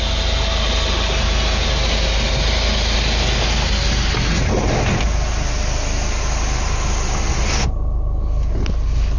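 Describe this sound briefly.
Power sunroof motor of a 2015 Hyundai Santa Fe running in two long stretches with a short pause between.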